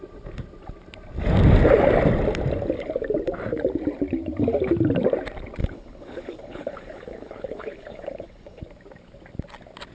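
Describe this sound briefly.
Muffled underwater water noise through a submerged camera's waterproof housing.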